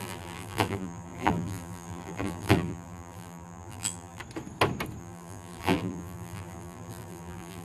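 Wooden ramp boards and their metal fittings knocking against a pickup truck's tailgate as they are set in place: about five separate clunks, the loudest about two and a half seconds in.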